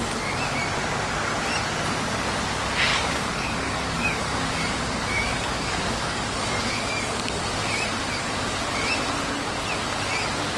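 Mute swan cygnets peeping as they walk: short chirping calls, roughly two a second, over a steady background hiss.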